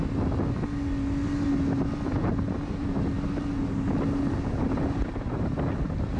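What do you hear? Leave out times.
Chevy mud truck's engine running hard at a steady high pitch as it climbs a loose sand hill, over a dense rumble and clatter.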